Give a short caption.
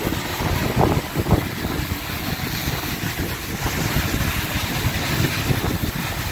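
Strong gusty wind buffeting the microphone in uneven low rumbles, over the hum of a large multirotor drone's propellers as it hovers in the wind.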